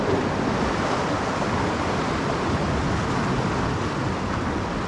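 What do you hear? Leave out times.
Sea waves washing against the rocks, with wind on the microphone.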